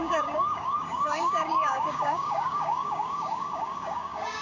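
Emergency vehicle siren on the road, wailing in a fast yelp of rapid rising-and-falling sweeps, about four or five a second. A steady tone joins in near the end.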